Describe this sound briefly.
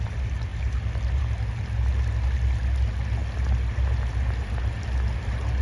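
Spring water running and trickling across the drained lake bed, over a steady low rumble.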